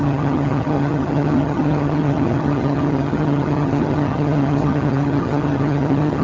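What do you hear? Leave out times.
Steady cockpit noise of an Embraer ERJ-145LR regional jet in flight: a constant rush of air with a low, even hum underneath.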